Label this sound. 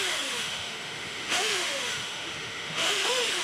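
nitro RC engine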